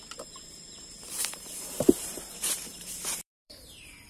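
Digging in forest soil and leaf litter with a wooden-handled digging tool: two scraping strikes and a sharp thump about two seconds in, over a steady high insect drone. The sound cuts out briefly near the end.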